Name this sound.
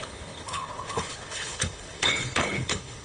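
chopping board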